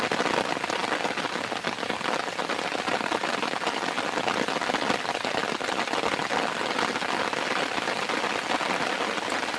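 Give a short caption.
Heavy rain falling steadily, a loud dense hiss of drops.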